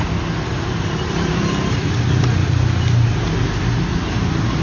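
One short key click right at the start from the backlight key of a Zerodate X12 rubber-dome keyboard, over a steady low rumble of road traffic that swells a little around the middle.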